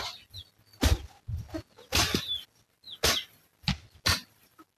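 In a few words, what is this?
hoe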